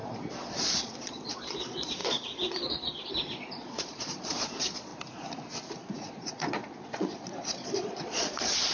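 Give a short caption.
Handling noise at the solar cone boiler: irregular crinkling and rustling of its reflective Mylar film with scattered clicks and knocks as hands work at the water tube.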